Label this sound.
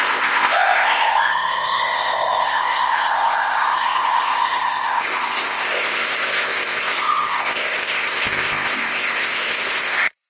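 audience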